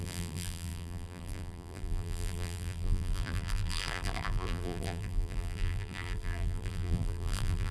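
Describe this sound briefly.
A car driving slowly over a rough dirt track: a steady low engine and road rumble.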